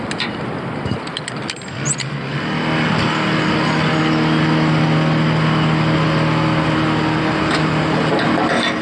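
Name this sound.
metal hardware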